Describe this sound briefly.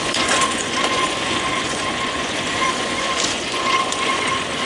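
Bicycle riding noise.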